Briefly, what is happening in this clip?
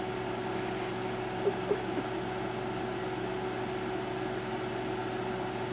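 Microwave oven running with a steady hum, heating jumbo gummi bears on its turntable.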